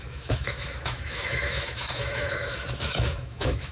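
Soft rustling of a 32-count Belfast linen cross-stitch piece being handled and set down, with a few light knocks, the loudest near the end.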